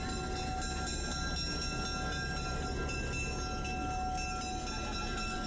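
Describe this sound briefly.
Diesel-electric switcher locomotive running as it rolls past at close range during a run-around move: a steady, loud engine rumble with a few held tones over it.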